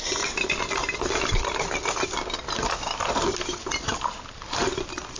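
Hands squeezing and stretching a stretchy squishy rubber toy close to the microphone: a run of small crackles and clicks, with a thump about a second in.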